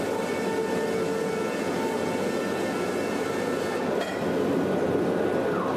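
Sawmill machinery running: a roller conveyor carrying sawn boards through an edging saw line, a steady loud mechanical noise with a whine in it. A knock comes about four seconds in, and one tone drops in pitch near the end.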